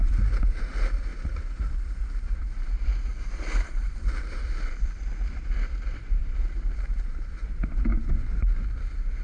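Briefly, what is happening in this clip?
Wind rushing over an action camera's microphone while riding fast down a groomed ski run, with the rider's edges scraping over packed snow. A few sharp knocks from bumps.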